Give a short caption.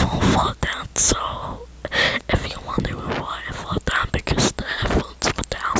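A girl whispering close into a wired earphone's microphone, broken up by frequent sharp clicks.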